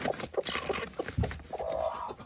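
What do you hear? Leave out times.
Silkie hen clucking in short, fretful calls, with scuffling and rustling in between.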